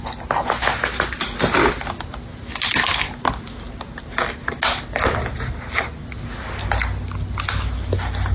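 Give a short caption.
Soft handling of a glossy magazine: long acrylic nails tap and scratch on the coated paper with many light clicks, while a page is turned with a crinkling paper rustle.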